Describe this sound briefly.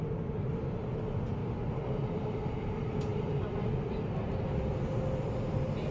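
Cabin sound of a Bombardier Movia C951 metro train running between stations: a steady rumble of wheels and running gear, with a thin whine that slowly shifts in pitch.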